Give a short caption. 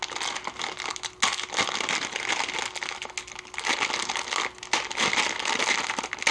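A plastic instant-ramen packet crinkling and crackling steadily as hands squeeze the dried noodle block inside to break it into quarters.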